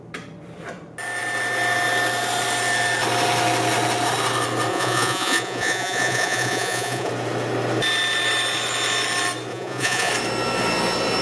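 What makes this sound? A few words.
table saw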